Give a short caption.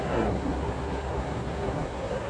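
Ferry's engine and deck machinery running with a steady mechanical din.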